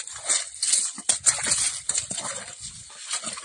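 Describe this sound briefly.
Young Asian elephant digging in the earth with its trunk and feet, making an irregular run of scuffs, scrapes and soft thuds of soil being dug and tossed.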